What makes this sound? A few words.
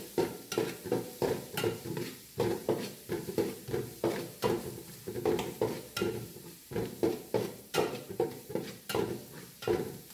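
stirring pan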